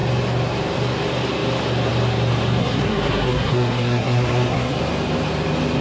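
A motor running steadily: a constant low hum over an even hiss.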